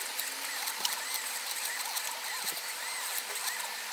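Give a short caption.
Small 28BYJ-48 stepper motors of a pen plotter whining as they drive the pen, the pitch sweeping up and down again and again as the pen traces curves.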